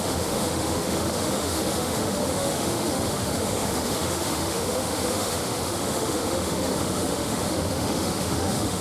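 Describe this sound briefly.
Heavy rain hitting a moving car's roof and windshield, heard from inside the cabin, mixed with tyre noise from the wet road: a steady, unbroken noise.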